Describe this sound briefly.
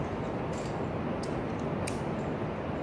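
Scattered light metallic clicks and jingles of climbing gear, carabiners and quickdraws knocking together.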